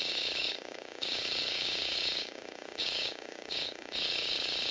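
Lego Technic motor and plastic gear train running with a high whir that cuts out for a moment about four times, then picks up again.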